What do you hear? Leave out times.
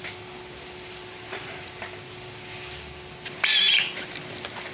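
Scattered clinks and knocks of hand tools and metal parts while an alternator is worked on in a car's engine bay.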